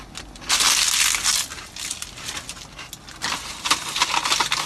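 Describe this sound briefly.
Snack packaging being handled, crinkling and rustling in two bouts.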